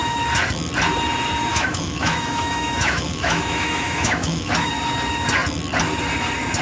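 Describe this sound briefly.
Automated selective spray coater running as its robot moves the solder-resist spray gun.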